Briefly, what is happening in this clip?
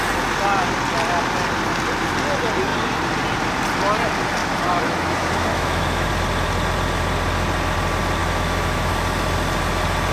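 A fire hose sprays water onto a burned-out van with a steady rushing hiss, over a running vehicle engine.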